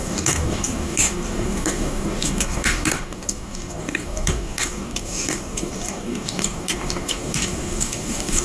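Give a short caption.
Forks clicking and scraping on plates as two people eat egg chow mein, with chewing and slurping of the noodles.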